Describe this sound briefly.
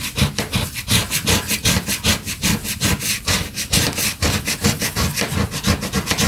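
Scratch-off lottery tickets being scratched with the edge of a plastic card, the silver coating scraped off in rapid back-and-forth strokes.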